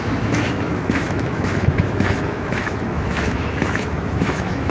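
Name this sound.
footsteps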